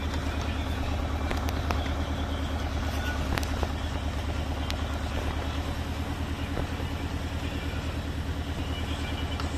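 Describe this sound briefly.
An engine idling steadily with an even low hum, heard from inside a car, with a few faint ticks scattered through.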